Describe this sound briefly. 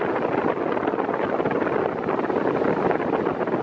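Ventisol Turbo 6 50 cm six-blade 135 W fan running at its lowest speed: a steady rush of air, with the blast from the blades buffeting the microphone right at the grille.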